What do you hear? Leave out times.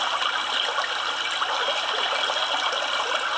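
Steady rush of the Yellowstone River flowing, an even watery hiss with no breaks.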